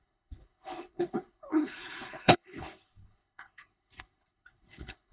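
A metal spoon stirring thin flour batter in a bowl: scattered small clicks and scrapes, and one sharp tap of the spoon about two seconds in.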